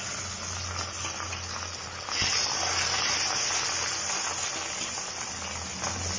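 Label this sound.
frying fish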